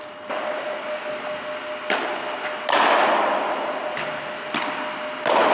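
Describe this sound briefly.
Padel ball being hit back and forth with padel rackets and bouncing during a rally, a series of sharp pops that echo in a large indoor hall.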